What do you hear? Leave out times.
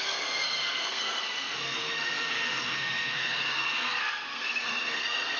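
Table saw cutting through a sheet of plywood.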